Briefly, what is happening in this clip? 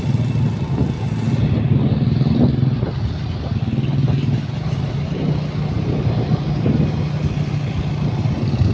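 Motorcycle engine running steadily while riding on the road.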